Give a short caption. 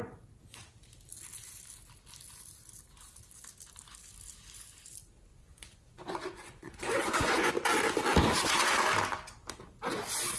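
Small scissors snipping open rubber balloons and handling the stretched rubber.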